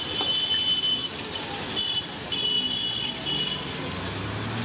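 Street-stall wok cooking: a steady hiss from the gas-fired wok burner and frying oil, with a high thin tone that sounds three times in the first four seconds and a low hum near the end.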